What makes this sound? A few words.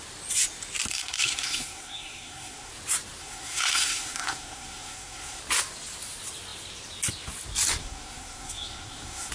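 shovel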